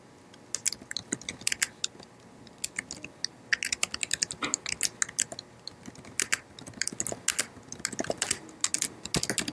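Typing on a computer keyboard: quick, irregular key clicks in runs with short pauses between them.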